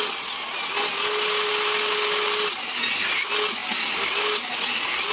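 Benchtop table saw running and ripping pine boards: a steady machine noise with a whine that comes and goes several times as the boards are fed through.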